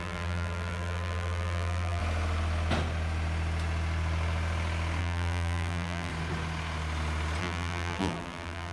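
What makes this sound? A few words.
tractor engine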